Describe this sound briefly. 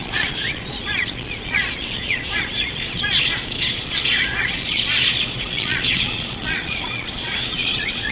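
Wild birds calling in a dense chorus.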